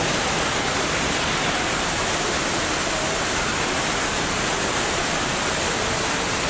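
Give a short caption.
Steady, loud rush of falling water from an indoor fountain, with a faint murmur of voices underneath.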